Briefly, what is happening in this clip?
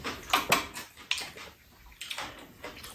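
Close-up mukbang eating sounds: rapid wet chewing, lip-smacking and slurping, a string of short sharp smacks.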